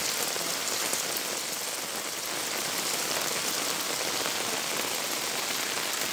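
Floodwater rushing across a road, a steady, even hiss of running and splashing water.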